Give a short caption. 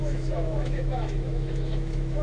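Rally car engine idling steadily, heard from inside the cockpit, with faint voices over it.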